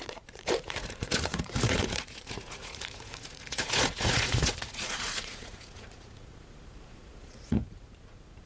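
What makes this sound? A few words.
plastic wrapper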